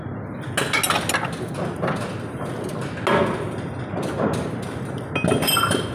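Steel combination wrench clinking on a truck engine-mount bolt and bracket as it is fitted and turned. Clusters of metallic clinks come about half a second in and again near the end, with one sharp ringing metal strike about halfway through.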